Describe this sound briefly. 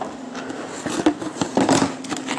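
Scattered light clicks and knocks of food containers and grocery items being handled while stocking a refrigerator.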